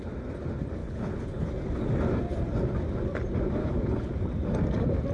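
Motorcycle engine running at low speed as the bike rolls out of a driveway onto the street, picked up by a phone microphone inside the rider's helmet.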